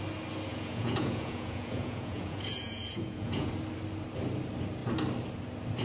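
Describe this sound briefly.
Band saw blade sharpening machine running its automatic cycle.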